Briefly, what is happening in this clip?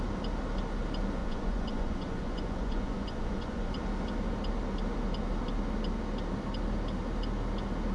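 Car waiting at a junction, its engine and cabin giving a steady low rumble.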